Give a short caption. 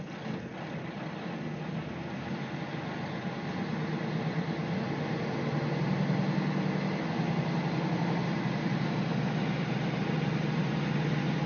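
Kashima Rinkai Railway 6000 series diesel railcar's engine idling at a station stop.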